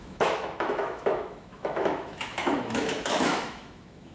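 A plastic storage case being shut and handled on a table: its lid knocking down and the contents rattling in a quick string of knocks and clatters lasting about three seconds.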